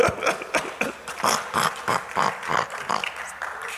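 A man laughing hard into a handheld microphone in quick, breathy, wheezing bursts, several a second, loudest at first and tailing off toward the end.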